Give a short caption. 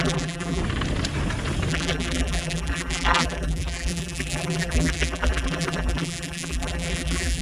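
Hope Pro 4 rear hub freewheeling as a mountain bike coasts downhill, its pawls buzzing under heavy wind rumble on the GoPro microphone, tyre noise on dirt and the rider's breathing.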